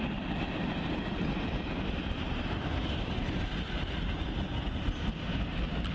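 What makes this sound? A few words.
diesel train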